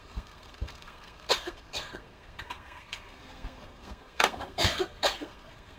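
A person coughing: a couple of short coughs about one and a half seconds in, then three quick coughs in a row about four and a half seconds in.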